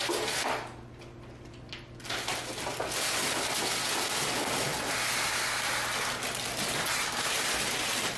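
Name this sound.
packaging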